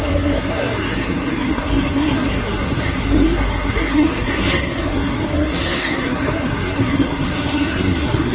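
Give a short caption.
Enclosed autorack freight cars rolling past at speed.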